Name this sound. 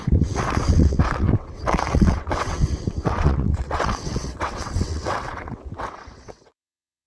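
footsteps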